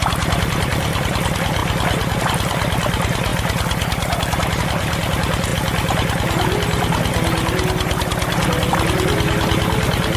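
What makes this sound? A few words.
diesel engine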